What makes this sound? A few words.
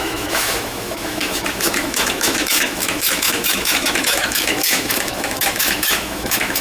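spray bottle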